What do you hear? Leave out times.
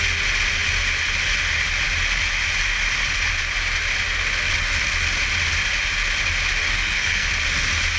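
Snowmobile running steadily along a snow trail: a steady low engine rumble with a hiss above it, at an even speed throughout.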